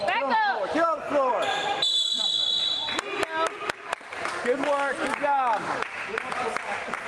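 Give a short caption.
Game sounds of a high school basketball game in a gym: sneakers squeaking on the hardwood floor, the ball bouncing, and spectators' voices.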